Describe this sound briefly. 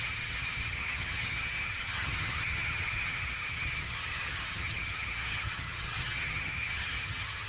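Wind rumbling on an action camera's microphone and water rushing past a kiteboard riding across choppy water.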